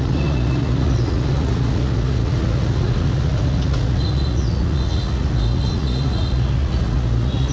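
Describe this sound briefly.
City street traffic with a steady low rumble, and vehicle horns beeping several times in short toots.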